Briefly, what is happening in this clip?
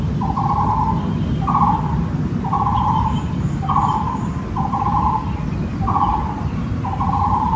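Taiwan barbet calling.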